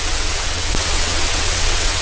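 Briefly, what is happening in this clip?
Loud steady hiss like static.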